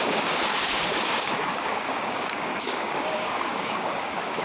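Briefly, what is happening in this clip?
Snowmelt stream running fast, a steady wash of rushing water.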